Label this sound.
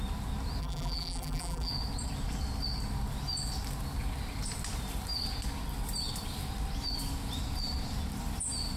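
bird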